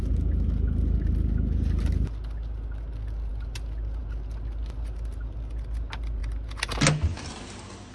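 Steady low rumble of a moving car's cabin, dropping in level about two seconds in. Over it come light rustles and clicks of paper pages being leafed through, and a short louder clatter near the end.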